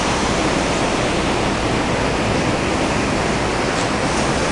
Henrietta St, Whitby, UK - foreground ... rock pipits ... background ... receding tide ...
foreground ... rock pipits ... background ... receding tide ... lavalier mics clipped to sandwich box ... turned towards boulders and low cliff ... distant zeeps from rock pipits ...